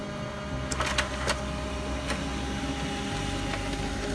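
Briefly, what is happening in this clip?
HP LaserJet MFP M28–M31 laser printer running as it feeds a printed page out.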